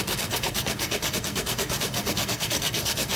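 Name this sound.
pencil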